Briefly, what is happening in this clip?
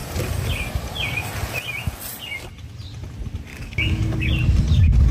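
Outdoor ambience with a bird chirping in short, repeated calls over a low rumble.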